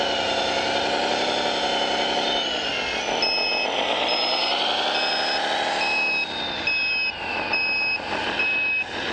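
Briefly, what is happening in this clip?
Radio-controlled heavy-machine model running, its motor whine rising and falling in pitch as it speeds up and slows.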